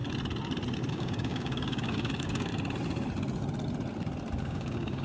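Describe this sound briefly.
A steady low engine drone that does not change.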